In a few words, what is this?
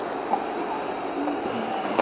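insects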